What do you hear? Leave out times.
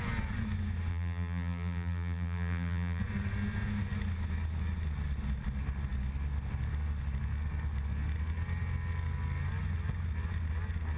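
A small vehicle's engine running as it drives over snow.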